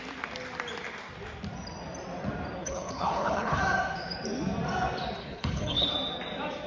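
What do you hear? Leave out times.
Indoor volleyball game in a gymnasium: players' shouts and calls mixed with the thuds of the ball being struck and bouncing on the hardwood floor.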